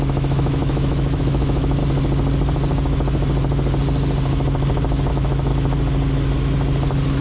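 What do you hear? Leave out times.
Helicopter running steadily: a loud, unbroken engine and rotor noise with a constant low hum that doesn't rise or fall.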